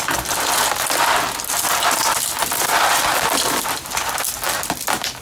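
Strings of Christmas mini-lights rustling and clicking as a tangled bundle is pulled apart by hand. The plastic-coated wires slide over each other while the small bulbs knock together and tap the table in many irregular clicks.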